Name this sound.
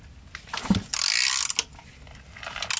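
ratchet wrench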